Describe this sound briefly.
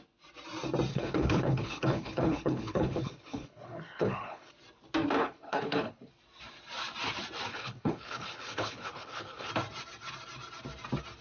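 Soap-filled scouring sponge scrubbed hard back and forth over the wires of a metal oven rack.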